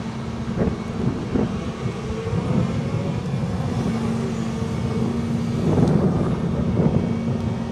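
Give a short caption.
Volvo ECR235EL crawler excavator running steadily while digging and dumping soil. The diesel hum holds throughout, and several louder surges come as the boom and bucket work under load.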